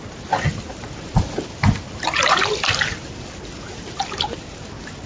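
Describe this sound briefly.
Irregular small splashes and drips of water as a wet fishing line is pulled in hand over hand beside a boat.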